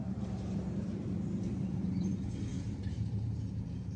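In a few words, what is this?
vehicle engine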